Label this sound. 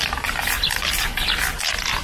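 spray can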